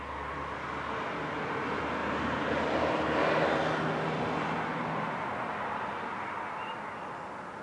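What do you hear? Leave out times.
A passing vehicle.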